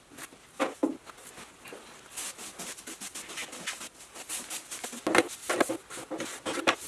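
Corn broom sweeping sawdust across a concrete floor into a dustpan, in short, irregular swishes.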